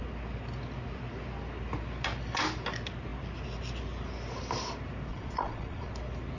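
A few light knocks and clicks of scissors, cardboard and a plastic cup being handled on a wooden tabletop, over a faint steady hum. The loudest knock comes about two seconds in, with smaller taps around four and five seconds in.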